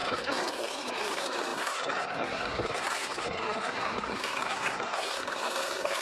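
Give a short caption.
Longboard wheels rolling over rough asphalt: a steady rush of road noise.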